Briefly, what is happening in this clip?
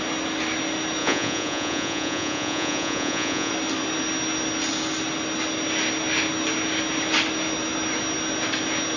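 Bagless canister vacuum cleaner running steadily with a constant high whine over its airflow noise, its floor brush pushed over a tiled floor.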